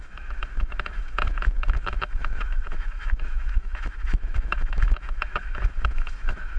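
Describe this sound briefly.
Mountain bike ridden fast on a dirt trail: wind buffeting the helmet camera's microphone, with a constant clatter of small knocks and rattles from the bike over rough ground.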